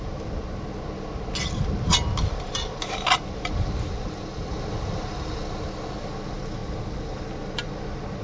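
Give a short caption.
Metal serving utensils clinking and scraping against a cast iron Dutch oven and ceramic plates as food is dished out, in scattered bursts of short clinks.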